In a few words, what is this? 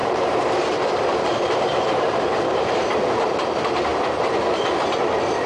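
subway train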